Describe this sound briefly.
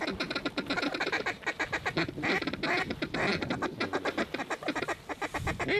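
Duck calls blown in quick quacks and rapid feeding chatter, in runs broken by short pauses, calling to a flock of ducks circling overhead.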